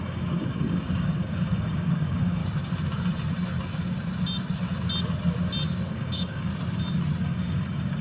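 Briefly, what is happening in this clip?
Rice combine harvester's engine running steadily as it works the paddy, a constant low rumble.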